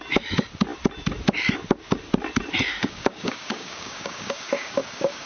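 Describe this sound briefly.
Stone mortar and pestle pounding red chilies and garlic.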